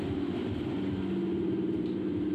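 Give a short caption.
Electric suburban local train (EMU) moving alongside the platform, its motors running with a steady hum and the rumble of the cars.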